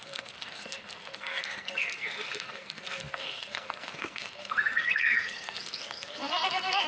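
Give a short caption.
Goats bleating.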